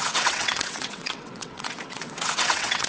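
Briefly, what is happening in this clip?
Hands crunching and crackling the dried crust of a water jiggly 'iceberg' slime, a crust formed by tiny foam beads that rose to the surface. Slow pressing crunches come first.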